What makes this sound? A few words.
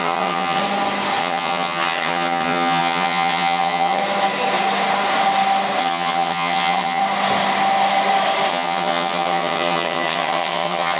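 machine hum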